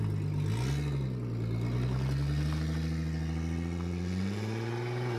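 Toyota Supra Mk4's inline-six engine accelerating away, its pitch rising steadily through a gear, then dropping briefly near the end at a gear change.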